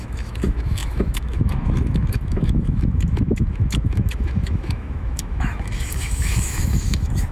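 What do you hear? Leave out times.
Close-miked chewing and eating: wet smacking and clicking mouth sounds over a steady low rumble.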